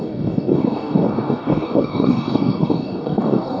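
An engine running, heard as a rapid, uneven pulsing that grows louder about half a second in, with a faint high whine in the middle.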